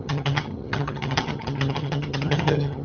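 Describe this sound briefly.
Typing on a computer keyboard.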